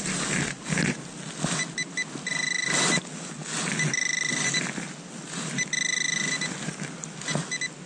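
Handheld metal-detecting pinpointer probed through a dug hole in soil, sounding a high, pulsing beep that comes and goes in bursts of about half a second to a second as it closes in on a buried target. Short scrapes and knocks of the probe and gloved hand working the dirt come in between, loudest at the very start and about a second in.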